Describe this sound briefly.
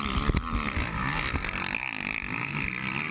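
450-class racing quad's engine revving hard, its pitch climbing and dropping again and again through the throttle and gear changes, heard up close from the rider's helmet camera over steady wind and track noise.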